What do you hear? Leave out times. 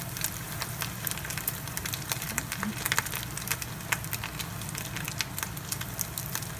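Okra and shrimp balls deep-frying in hot oil in a pan: a steady sizzle packed with quick crackles and pops.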